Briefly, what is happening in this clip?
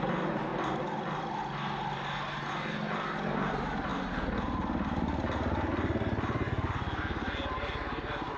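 AH-64D Apache attack helicopter flying a display, the steady sound of its rotor and twin turboshaft engines, whose pitch sways as it banks and turns.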